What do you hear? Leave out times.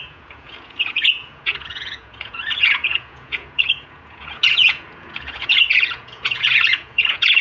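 Budgerigars calling.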